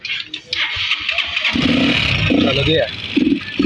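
Motorcycle loader rickshaw's single-cylinder engine being kick-started, a burst of engine noise about a second in, with voices over it.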